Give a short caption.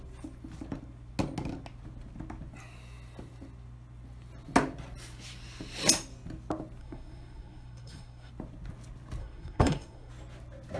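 Barbed fittings being shoved by hand into rubber fuel hose on a plywood workbench: a handful of scattered knocks and clatters as the hose, fitting and hands bump the bench.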